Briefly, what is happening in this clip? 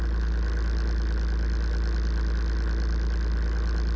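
Kubota tractor's diesel engine running steadily at idle, a loud, unchanging deep hum.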